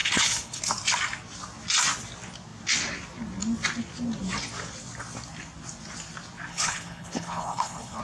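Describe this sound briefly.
Irregular sharp crackles and scuffs of dry leaves and dirt being stepped on and disturbed.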